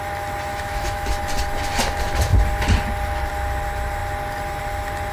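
A couple of seconds of rustling with a few soft knocks, loudest about two and a half seconds in, over a steady faint hum.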